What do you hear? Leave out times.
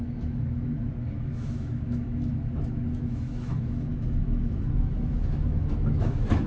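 Elevator car in motion: a steady low hum and rumble from the lift.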